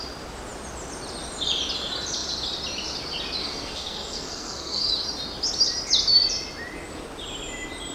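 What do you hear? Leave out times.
Wild birds singing and chirping: a steady run of short, varied high-pitched phrases.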